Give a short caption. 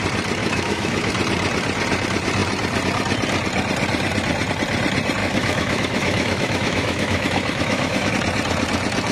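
Engine of a roller-type sugarcane juice crusher running steadily at idle.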